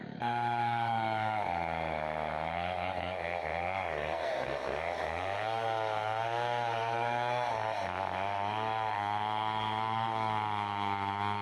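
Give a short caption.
Two-stroke chainsaw running under load as it cuts lengthwise through a felled oil palm trunk, its engine pitch rising and dipping as the chain bites into the wood.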